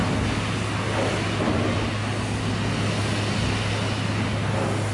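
Butterley low-pressure condensing beam engine in motion: a steady low hum under a rhythmic whooshing that swells and fades every second or so as the beam rocks.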